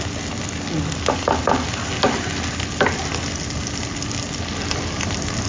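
Onion-tomato masala sizzling steadily in a hot kadhai, with a few sharp clicks and knocks against the pan, bunched about one to two seconds in and once or twice later.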